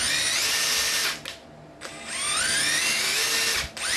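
Hitachi 18V brushless cordless drill run free on the trigger: the motor whines up in pitch as it spins up and runs about a second and a half, stops, then does it again, with a shorter pulse near the end.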